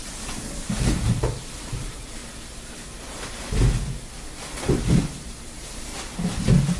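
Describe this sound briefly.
Shucked ears of corn being emptied from a plastic bag into a kitchen sink, knocking down in a handful of dull thumps at irregular intervals, with the bag rustling.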